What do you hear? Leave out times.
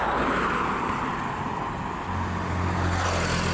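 Motor vehicles passing close by on a road.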